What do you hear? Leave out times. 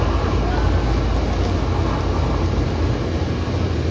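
Steady low hum and rumble of outdoor background noise.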